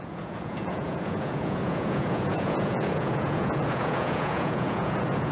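OO gauge model train running past on the track: a rushing rumble that grows louder as it nears, with a few sharp clicks, then cuts off abruptly near the end.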